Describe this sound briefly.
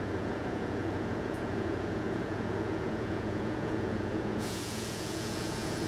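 Diesel railcar's engine idling, a steady hum heard from inside the passenger saloon.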